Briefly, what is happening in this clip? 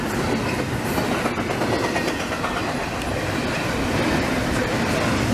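CSX double-stack intermodal freight train passing close by: steady, loud noise of the well cars' wheels rolling on the rails.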